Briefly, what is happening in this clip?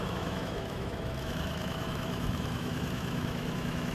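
Toyota LandCruiser 200 Series four-wheel drive driving over a soft beach sand track, its engine running steadily with a low hum that steps in pitch a couple of times.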